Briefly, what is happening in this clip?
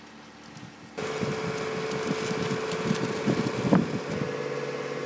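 Outdoor wind noise on the microphone.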